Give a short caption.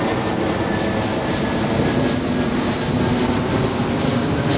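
Jet airliner passing overhead.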